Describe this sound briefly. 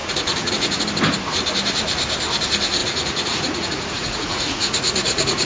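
Red colored pencil shading on paper: a steady, scratchy rubbing made of rapid back-and-forth strokes.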